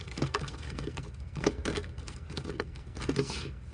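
Rustling and crinkling of vellum cash envelopes and paper dollar bills being handled in a ring binder, with scattered light clicks and taps.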